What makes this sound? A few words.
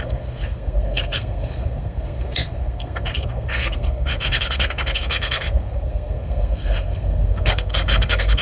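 coloring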